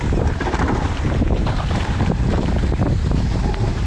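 Wind rushing over the microphone as a mountain bike rides fast down a leaf-covered dirt trail, with the tyres rolling over leaves and the bike rattling in many short clicks.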